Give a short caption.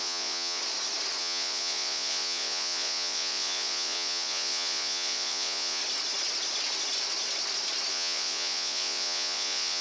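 W&D high-speed envelope-making machine running: a loud, continuous rapid mechanical clatter from its rollers and linkages, with a steady high hiss over it.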